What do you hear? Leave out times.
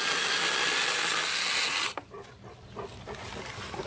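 Parkside 12 V cordless mini chainsaw running with a steady high electric whine as its chain cuts through a dry maple branch.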